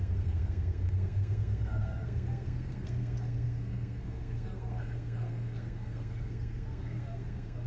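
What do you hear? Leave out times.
Steady low rumble of car engines idling on the street.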